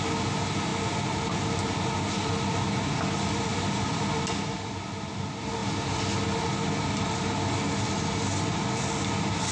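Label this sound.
frying pan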